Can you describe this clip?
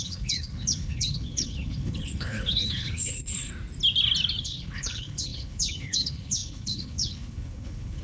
Soundscapes > Urban
A recording on a canal.
birds, train, Field, ambience, traffic, residential, recording